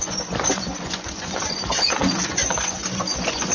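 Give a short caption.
A team of draft horses walking past while pulling a wheeled logging cart, their hooves falling irregularly on a dirt trail.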